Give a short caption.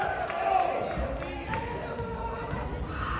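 A basketball being dribbled and bouncing on a gym floor during play, with voices throughout and the echo of a large hall.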